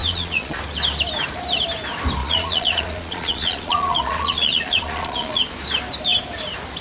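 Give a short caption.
A brood of half-grown chicken chicks peeping faintly and constantly in short, high, falling notes.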